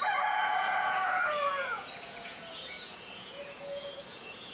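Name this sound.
rooster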